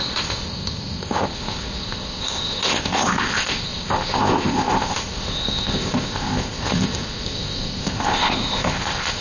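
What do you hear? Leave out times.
Clear plastic protective film crinkling and tearing as it is cut and peeled off a new wireless router, with scattered sharp clicks and short rustles.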